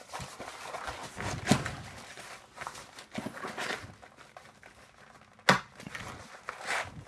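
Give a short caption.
Nylon pouch and plastic-packed Blizzard survival bag being folded and worked by hand.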